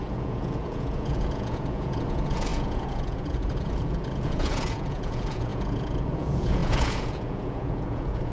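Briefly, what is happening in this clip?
Inside a Suzuki Every kei van through a dashcam microphone.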